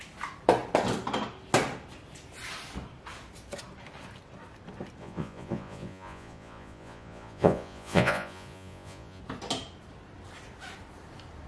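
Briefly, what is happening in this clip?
Irregular hard-plastic clicks, knocks and scrapes from an engine's air cleaner housing being handled: the intake duct worked loose and the housing lid lifted off to expose the air filter.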